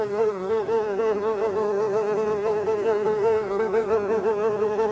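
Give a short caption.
Housefly buzzing in continuous flight, a steady buzz whose pitch wavers slightly.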